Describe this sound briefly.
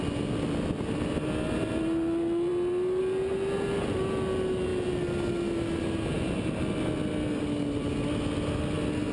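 Motorcycle engine heard from an onboard camera while lapping a track.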